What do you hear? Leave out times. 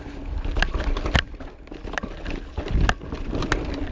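Mountain bike being ridden down a rough dirt trail: a steady low rumble of wind and tyres with frequent sharp rattles and knocks from the bike over bumps.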